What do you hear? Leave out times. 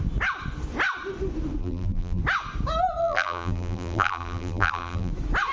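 Lhasa Apso puppy barking angrily.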